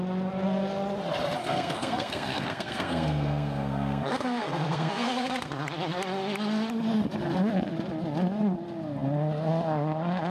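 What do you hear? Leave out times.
Ford Fiesta RS World Rally Cars' turbocharged four-cylinder engines revving hard, the pitch falling on braking and climbing again on acceleration through tight bends, several times over.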